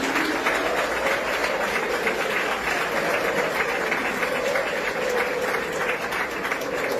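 A large stadium crowd of football supporters clapping together while singing a chant in unison; the clapping is dense and steady, the voices form one slowly wavering sung line.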